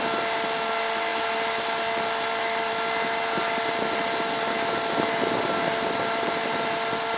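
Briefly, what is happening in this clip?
Align T-REX 450 electric RC helicopter's motor and rotor, heard from a camera mounted on the helicopter: a steady high whine of several tones.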